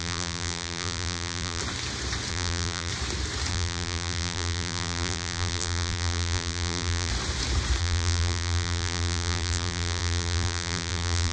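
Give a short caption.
A full rain shower: an even hiss of rainfall, with sharp drip taps now and then.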